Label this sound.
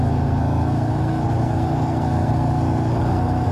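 car exhaust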